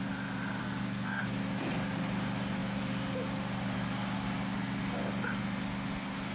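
Steady low mechanical hum, with a single sharp clatter about one and a half seconds in.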